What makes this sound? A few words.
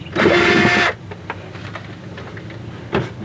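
cordless drill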